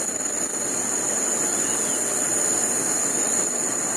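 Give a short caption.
Steady, high-pitched chorus of crickets trilling.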